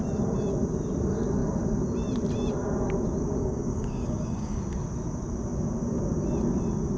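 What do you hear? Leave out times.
Steady high-pitched insect chorus, typical of crickets, with birds chirping now and then over a low rumble.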